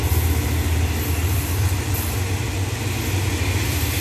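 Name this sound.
diesel locomotive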